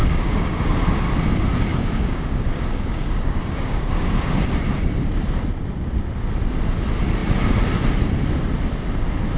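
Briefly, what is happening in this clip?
Wind rushing over an action camera's microphone as a tandem paraglider flies.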